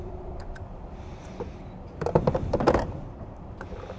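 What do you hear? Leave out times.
A few clanks and knocks over a noisy background.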